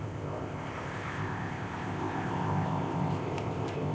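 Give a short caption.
A road vehicle passing.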